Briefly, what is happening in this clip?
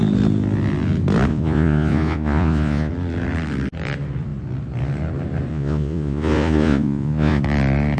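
Several pit bikes racing on a dirt track, their small engines revving hard and easing off over and over, the pitch climbing and dropping in repeated waves.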